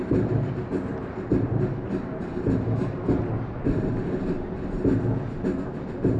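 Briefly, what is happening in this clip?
Many boots marching in step on a concrete parade ground, a steady continuous clatter of overlapping footfalls from a formation of trainees.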